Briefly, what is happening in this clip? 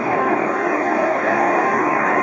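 McDonnell Douglas MD-11 freighter's three jet engines on final approach: a steady engine whine growing louder as the jet closes in.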